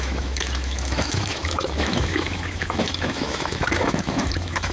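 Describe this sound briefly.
Hands scooping and working wet mud in a plastic basket: irregular wet squelches, slaps and splatters of mud and water.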